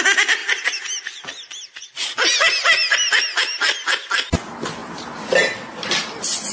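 Rapid, high-pitched laughter in two runs of quick pulses, broken off by a sharp click a little over halfway through. After the click there is low background noise, one short burst and a brief hiss near the end.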